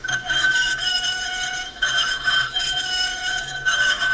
quarry, Marušići, Croatia - void voices - stony chambers of exploitation - iron, iron
9 July 2014